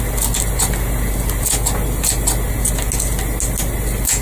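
Scissors snipping the barbs off a peacock feather's shaft: a series of short, irregular clicks.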